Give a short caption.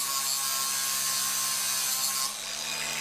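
Scattered metal clinks and knocks of parts and tools being handled.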